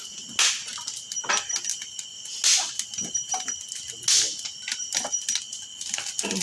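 Wood bonfire crackling with many small snaps and three sharp, loud pops about a half, two and a half and four and a half seconds in.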